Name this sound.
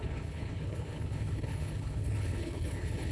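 passenger train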